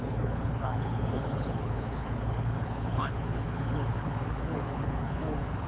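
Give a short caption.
Outdoor ambience: a steady low rumble of distant road traffic, with faint short high chirps now and then.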